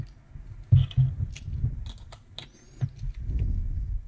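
Small mirrorless cameras handled and set down on a wooden table: a scatter of light knocks and clicks with soft rubbing and dull bumps, the sharpest knock about a second in.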